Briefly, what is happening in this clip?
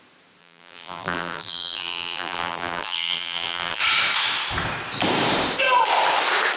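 Celluloid-type table tennis ball clicking off the bats and the table during rallies: a string of sharp, quick knocks with short pauses between points.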